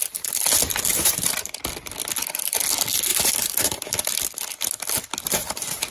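Wrapper of a small pack of baseball cards being torn open and crinkled by hand, in irregular bursts of tearing and rustling.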